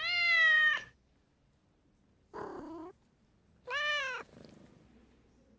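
Domestic cat meowing three times: a long call of about a second, a shorter, lower and rougher one, then a third call that drops in pitch at its end.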